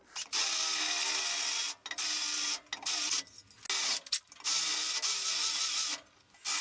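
Cordless drill running in several bursts with a steady whine, briefly stopping between them, as it drills out the heads of the rivets holding the end cap on a two-stroke dirt-bike exhaust silencer.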